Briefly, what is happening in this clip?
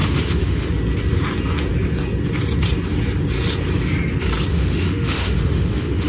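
Scissors snipping through a heavy canvas drop-cloth backing, trimming the excess from the back of a tufted rug.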